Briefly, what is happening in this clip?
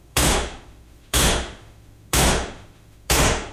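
Hammer blows on a homemade steel pipe driver, driving a vacuum seal down onto a Ford F-250 front axle shaft. A light tap comes first.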